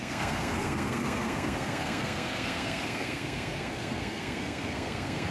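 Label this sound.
surf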